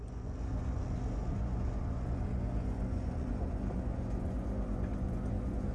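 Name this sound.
boat engine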